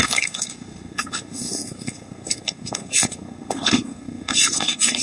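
A foil booster-pack wrapper crinkles in the first half second. Then come soft, scattered clicks and rustles of a stack of Pokémon trading cards being handled and slid through the fingers.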